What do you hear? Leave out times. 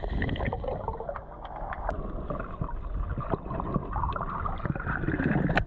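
Muffled underwater rushing and gurgling picked up by a submerged camera as a spearfisherman swims over a reef, with small knocks and bubbling throughout.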